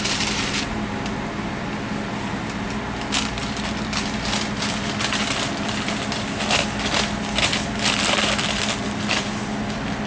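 Paper wrapper rustling and crinkling as a folded whipped-cream waffle is wrapped by hand, in uneven rustles that are loudest in the second half. A steady low hum runs underneath.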